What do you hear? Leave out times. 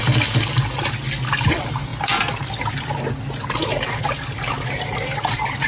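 Kitchen tap running into a stainless steel sink while dishes are washed by hand: a steady stream of water with scattered clinks and knocks of cups, spoons and a pan.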